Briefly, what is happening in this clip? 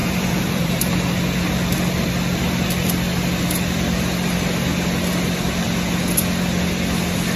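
Steady low mechanical hum from a running machine, with a few faint light clicks.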